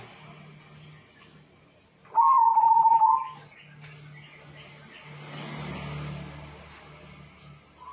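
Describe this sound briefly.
Zebra dove (perkutut), a local crossbred bird, cooing in phrases of rapid staccato notes.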